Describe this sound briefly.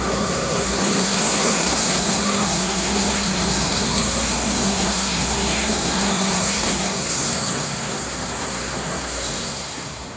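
Wood-Mizer portable band sawmill's engine running steadily.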